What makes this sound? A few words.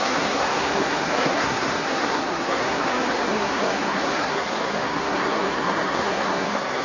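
river rapids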